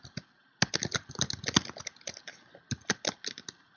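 Typing on a computer keyboard: short key clicks that pause briefly near the start, come in a quick run from about a second in, then go on as scattered keystrokes.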